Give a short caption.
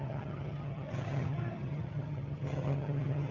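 Mahindra tractor's diesel engine running hard under load as it hauls a sand-laden trolley up a steep lane, its pitch rising and falling with the throttle.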